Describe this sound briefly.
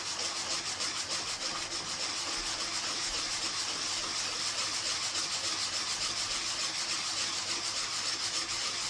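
Fine automotive sandpaper on a wooden sanding block rubbed back and forth over a hard lacquered panel inlaid with eggshell, levelling the lacquer to bring the shell back to the surface.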